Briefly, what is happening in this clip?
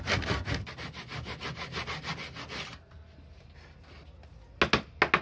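Hand saw ripping lengthwise through a thick solid wooden board in a steady rhythm of back-and-forth strokes, splitting it into the two leaves of a folding stand.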